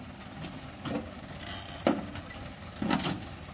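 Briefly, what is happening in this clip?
Tractor engine running steadily as it drags a land leveller through loose soil.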